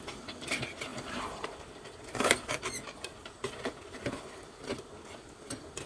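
Black plastic ladle stirring prawns, onion and chilli in thick sauce inside a metal rice-cooker pot: faint, irregular scrapes and clicks of the ladle against the pot, the loudest about two and a half seconds in.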